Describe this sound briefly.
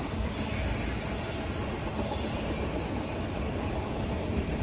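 Passing CSX diesel freight train.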